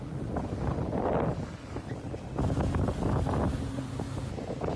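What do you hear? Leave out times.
Wind gusting hard on the microphone over the steady hum of a sportfishing boat's engines and the rush of its wake as it runs at speed on open sea.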